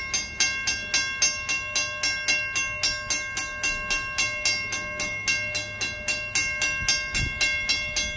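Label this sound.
crossing bell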